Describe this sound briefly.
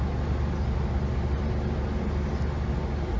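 Steady low rumble of road traffic.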